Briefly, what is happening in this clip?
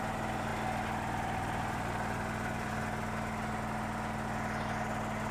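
Puma 3 HP belt-driven twin-cylinder piston air compressor running on test.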